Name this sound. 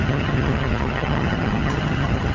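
road traffic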